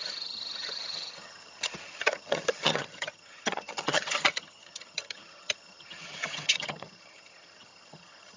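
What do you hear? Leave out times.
Knife blade cutting and scraping into the plastic wall of a coffee canister, a run of irregular scratches and clicks as a round hole is dug out by hand.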